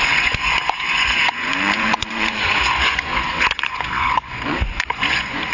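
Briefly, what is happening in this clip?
KTM 350 SX-F four-stroke single-cylinder motocross engine at race pace, its pitch rising and falling again and again as it revs through the gears, under a heavy rush of wind noise on the helmet-mounted camera.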